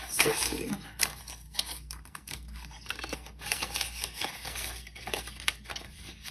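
Paper banknotes being handled while cash is counted and sorted: rustling and crinkling with quick irregular flicks and clicks of bills.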